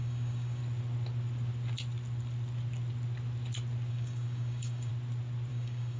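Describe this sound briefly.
Close-up mouth and chewing sounds of a person eating roast chicken and rice by hand.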